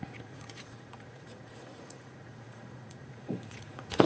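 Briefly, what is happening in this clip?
Paper and foam adhesive tape being handled.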